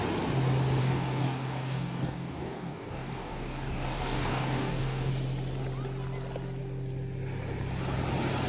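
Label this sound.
ocean waves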